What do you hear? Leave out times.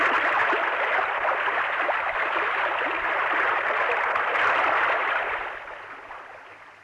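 Rushing water of a torrent, a fast-flowing stream.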